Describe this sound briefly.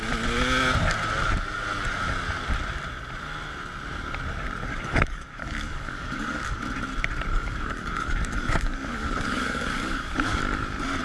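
KTM 300 EXC two-stroke single-cylinder dirt bike engine running under load, its revs rising and falling as it rides the rough track. A few sharp knocks stand out over the engine.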